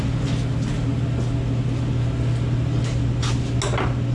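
A few light metallic clicks and taps near the end, from hands handling the opened electric power steering unit clamped in a vise. A steady low hum runs underneath.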